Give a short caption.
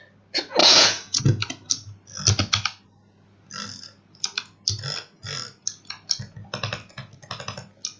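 Razer Huntsman Mini 60% keyboard with optical switches, its keys pressed in quick, irregular runs of clacks.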